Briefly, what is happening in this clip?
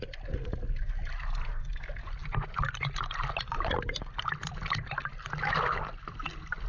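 Muffled underwater sound around a diver's camera: gurgling bubbles and water movement, with many sharp clicks and knocks over a steady low rumble.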